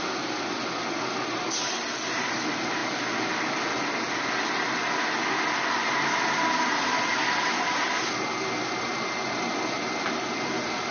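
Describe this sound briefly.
Drum sander running steadily while a wooden raised panel door is fed under the spinning drum.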